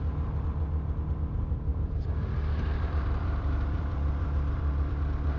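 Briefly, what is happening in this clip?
850cc two-stroke mountain snowmobile engine running at a steady low speed.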